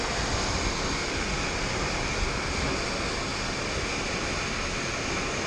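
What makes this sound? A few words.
hail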